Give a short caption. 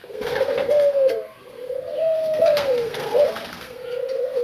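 Several caged ringneck doves cooing over and over, their rolling coos overlapping with only short gaps between phrases.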